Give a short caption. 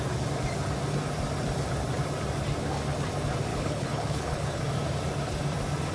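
Steady engine drone at an even pitch, with a low hum that does not change.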